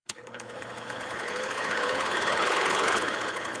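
A small machine running with a rapid, even clatter. It starts with a click just after a moment of silence and slowly grows louder.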